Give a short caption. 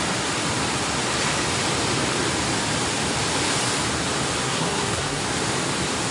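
Sea surf breaking and washing against a rocky shore: a steady, unbroken rush of waves.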